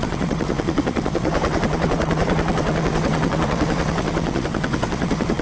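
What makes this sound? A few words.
toilet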